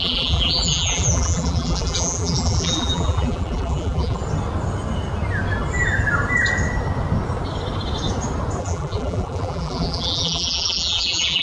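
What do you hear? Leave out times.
Wild birds calling outdoors.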